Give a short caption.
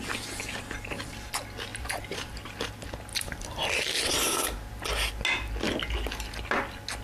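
Close-miked eating of instant ramyeon.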